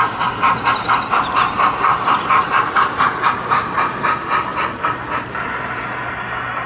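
OO gauge model steam locomotive and train running along the track, giving a rhythmic beat of about three a second that dies away about five seconds in.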